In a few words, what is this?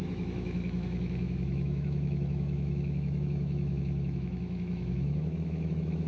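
car engine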